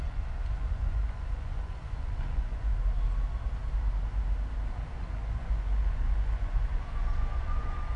all the mornings of the ... - aug 17 2013 saturday 09:20
Maribor, Slovenia, August 2013